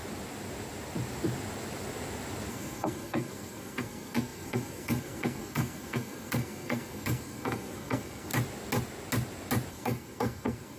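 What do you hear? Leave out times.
Hammer blows on wood: a few scattered strikes.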